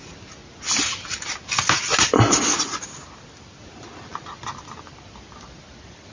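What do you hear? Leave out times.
Cardboard packaging being handled: a Blu-ray digipak sliding out of its slipcase and being turned over.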